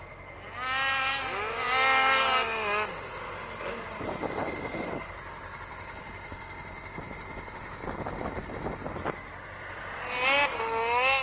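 Snowmobile engines revving up and down in several bursts as the sleds run through the ditch snow, the last rev climbing sharply near the end. Between the revs a quieter steady rushing noise.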